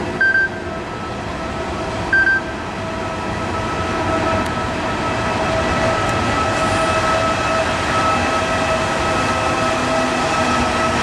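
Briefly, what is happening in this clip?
Trenitalia E.464 electric locomotive and its double-deck coaches rolling slowly past with a steady electric whine.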